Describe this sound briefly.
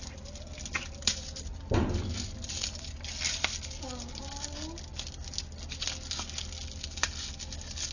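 A shiny metallic foil gift bow crinkling and crackling in irregular sharp bursts as a cat bites and chews at it.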